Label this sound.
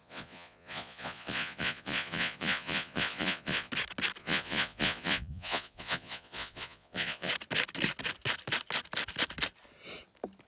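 knife scraping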